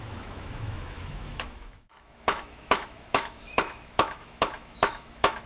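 Motorcycle rear wheel turned by hand on its axle, giving a sharp tick about twice a second at a steady rate from about a third of the way in. Before that, low rustling from handling the wheel.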